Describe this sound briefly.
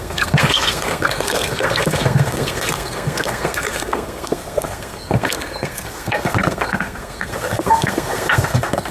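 Small whole brinjals (eggplants) knocking and rolling against each other and a metal tray and tub as they are moved by hand: irregular knocks and clatters.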